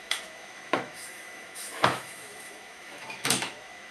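Light clicks and knocks of tools and parts handled on a workbench, about four of them, irregularly spaced.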